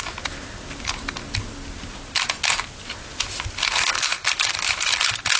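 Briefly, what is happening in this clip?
Plastic 2x2 speed cube being turned by hand to solve it: quick flurries of clicking and clacking as the layers snap round, broken by short pauses.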